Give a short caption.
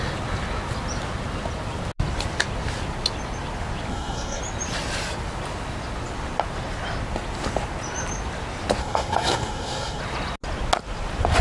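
A knife cutting cooked cow ears on a wooden chopping block.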